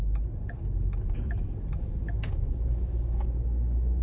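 Road and engine noise inside a moving car's cabin: a steady low rumble, with a single sharp click about two and a half seconds in.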